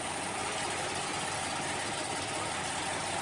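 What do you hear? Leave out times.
Heavy diesel engines idling steadily.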